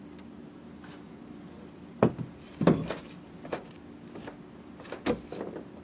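A metal stunt scooter is set down onto a plywood ramp with two loud clattering knocks about two seconds in. Lighter thuds of footsteps on the wooden ramp follow. A steady low hum runs underneath.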